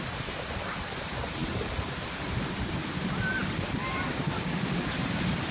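Steady rushing and splashing of fountain jets falling into a pool.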